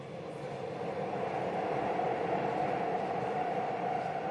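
Dubai Metro train running on its elevated track, heard from inside the car: a steady running noise with a hum, growing louder over the first two seconds and then holding.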